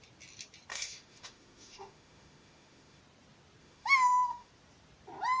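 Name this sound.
kitten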